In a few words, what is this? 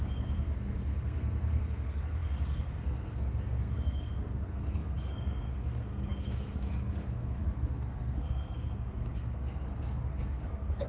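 dog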